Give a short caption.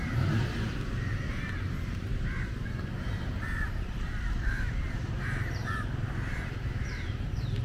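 Birds calling continuously: a dense chatter of short, rapid, overlapping calls, with a few thin higher whistles, over a steady low rumble.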